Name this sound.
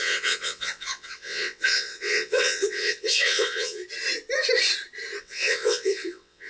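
laughter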